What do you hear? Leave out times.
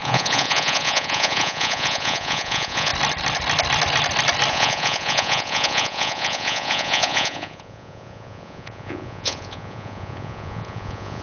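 Consew 2050 cylinder-arm walking-foot sewing machine stitching through thick layers of leather: a fast, steady run of needle strokes.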